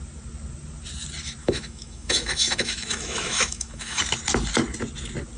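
Thin metal tuna can lid being pressed and bent by hand against a wooden board: faint scraping and rubbing with a few light clicks, the sharpest about four and a half seconds in.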